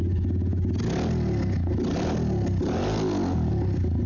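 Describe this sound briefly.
Pit bike engine running loud through an aftermarket chrome performance pipe and silencer, its pitch swinging up and down a few times as the throttle is blipped.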